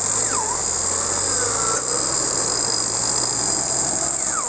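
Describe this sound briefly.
A steady high-pitched drone of forest insects.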